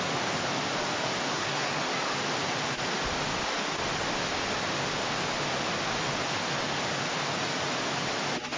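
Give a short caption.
Floodwater pouring down a flight of stone steps in a steady, unbroken rush of churning water.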